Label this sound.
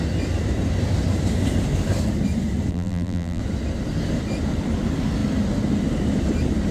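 train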